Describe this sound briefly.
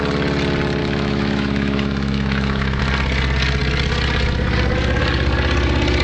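Boeing Stearman biplane's radial engine and propeller at full takeoff power as it rolls and climbs out overhead.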